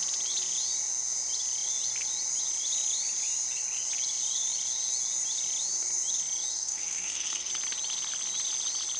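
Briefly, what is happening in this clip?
Wild nature ambience in three sections. First a steady high insect drone with many short bird chirps.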